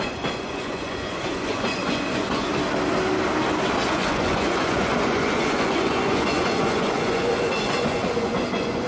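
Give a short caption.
Electric train running over station trackwork, wheels clacking irregularly over rail joints and points.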